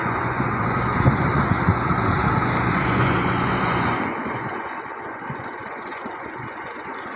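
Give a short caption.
Diesel engine of an Escorts Hydra 12 mobile crane running steadily as it holds a load on its hook.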